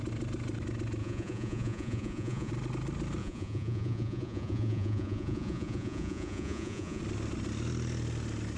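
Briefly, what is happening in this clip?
Dirt bike engine running under way, heard from the rider's seat, its pitch rising and falling with the throttle.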